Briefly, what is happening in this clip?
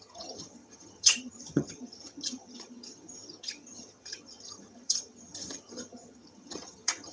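Close-miked eating.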